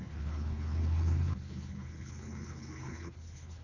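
Harley-Davidson Dyna Street Bob V-twin running through Vance & Hines 3-inch slip-on mufflers. It grows louder for about a second, drops back sharply about one and a half seconds in, then runs on steadily.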